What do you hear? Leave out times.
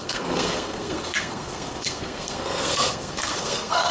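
Close-up eating sounds of chicken curry eaten by hand: wet chewing, biting and lip-smacking, heard as an irregular string of sharp clicks and short smacks.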